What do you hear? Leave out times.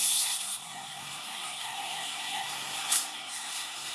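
Electric arc welding on a stainless-steel square-tube frame.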